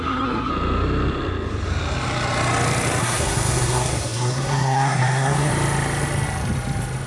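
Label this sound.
motorcycle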